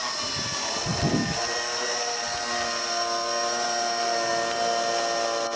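Zero electric motorcycle's motor whining at a high, steady pitch with a hiss from its rear tyre spinning on the pavement in a burnout. Near the end the whine falls in pitch and dies away as the throttle is released.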